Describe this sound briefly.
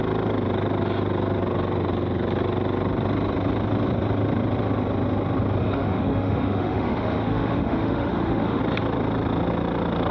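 Stels 800D ATV engine running steadily.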